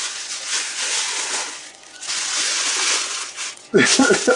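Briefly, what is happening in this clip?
Plastic wrapping crinkling in two stretches.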